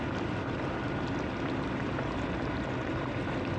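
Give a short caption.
Braised pork hock (patatim) bubbling in a pan of thick, reduced sauce, a steady simmer with many small pops and crackles.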